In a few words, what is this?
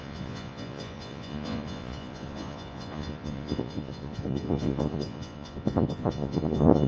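crossing bell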